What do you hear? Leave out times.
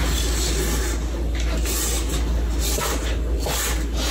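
A rubber spatula scraping thick cookie dough off a mixer paddle and against a stainless steel mixing bowl, in irregular soft scrapes and light taps.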